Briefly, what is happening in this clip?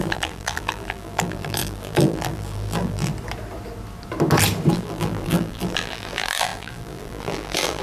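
Light scraping and clicking of a utility knife blade paring wood out of a routed hinge recess in a timber door edge, in short irregular strokes.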